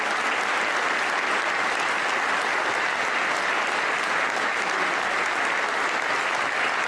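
Large audience applauding, a dense, even clapping that holds steady throughout.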